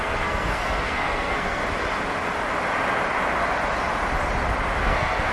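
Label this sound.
outdoor ambience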